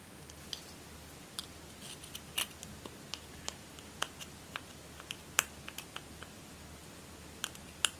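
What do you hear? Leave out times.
Small plastic clicks and taps as eyeshadow compacts are handled.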